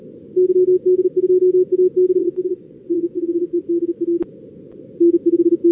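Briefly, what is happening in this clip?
Fast Morse code (CW) tones from a contest logger's practice simulator: bursts of keyed tones at a few different pitches, from simulated stations calling and the operator's own sent exchanges on two radios, over a steady band of receiver hiss.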